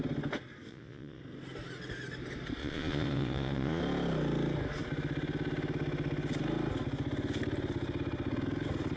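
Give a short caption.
Enduro dirt bike engine running at low speed over rough ground, its pitch rising and falling with repeated blips of throttle.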